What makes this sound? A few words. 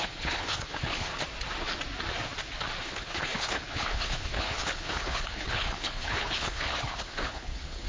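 footsteps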